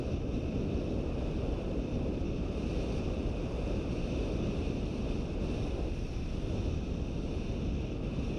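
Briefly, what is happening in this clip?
Wind rushing over a GoPro Hero 4's microphone on a bicycle coasting downhill at speed: a loud, steady, low rumbling rush with a fainter steady hiss above it.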